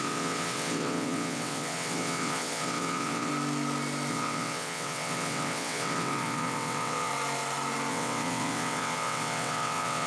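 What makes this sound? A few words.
jigsaw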